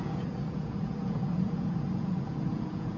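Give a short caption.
Steady low rumble of outdoor background noise with a faint steady hum, no distinct events.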